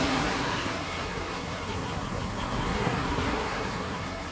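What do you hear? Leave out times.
Ocean surf washing in among shoreline rocks.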